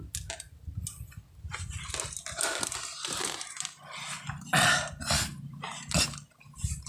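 Irregular scuffing, rustling and a few sharp clicks as people shift and clamber over rough rock with a handheld phone, over a low rumble.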